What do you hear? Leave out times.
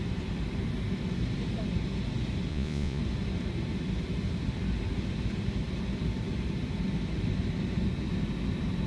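Steady low rumble inside the cabin of a Boeing 757 taxiing after landing, from its idling engines and cabin air.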